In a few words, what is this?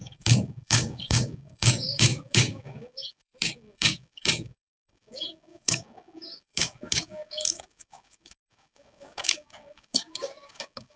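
blade on wood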